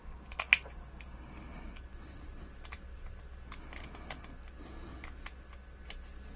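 Small plastic clicks, taps and scrapes of a screwdriver working the terminal screws of a UK three-pin mains plug as it is taken apart to be rewired, with one sharper click about half a second in.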